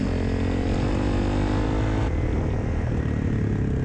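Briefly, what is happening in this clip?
Honda CRF250L's single-cylinder engine running under way, heard close from the rider's helmet.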